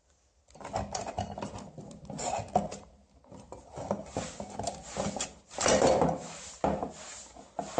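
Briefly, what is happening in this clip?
Handling noise from an old metal hurricane lantern being worked on by hand: irregular rubbing, scraping and clinking of its metal frame and wire.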